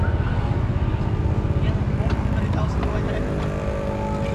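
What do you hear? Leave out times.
Road traffic going by: a steady low engine rumble.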